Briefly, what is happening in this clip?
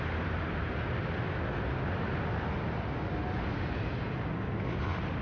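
Electric kart tire machine running steadily, spinning a racing tire on its shaft while the tread is rubbed by hand with a pad.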